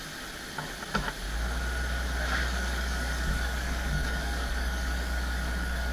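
A steady low engine rumble sets in about a second in, right after a short knock, with a thin steady whine above it.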